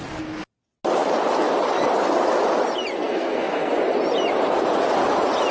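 Steady rushing noise of wind and surf, cut to silence for a moment about half a second in, with three faint short high chirps over it after that.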